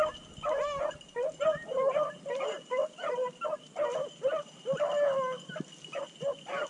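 A pack of beagles baying in quick overlapping yelps, with one longer drawn-out bay about five seconds in: hounds giving tongue as they run a rabbit.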